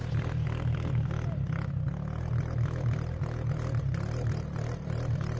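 Side-by-side UTV engine running under throttle while its wheels spin in deep snow, throwing snow: the buggy is stuck and digging in.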